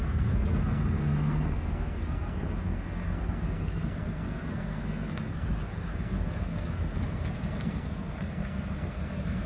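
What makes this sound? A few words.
tractor engine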